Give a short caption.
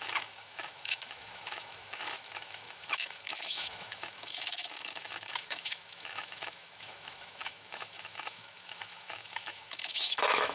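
Black+Decker heat gun blowing in three stretches, a steady hiss with a high whine that slides up briefly each time it is switched on, heating a stuck battery-compartment screw to soften its threadlocker.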